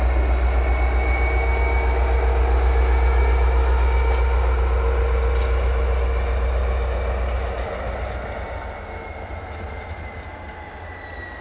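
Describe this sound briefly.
SNCF CC 72000-class diesel-electric locomotive running slowly past.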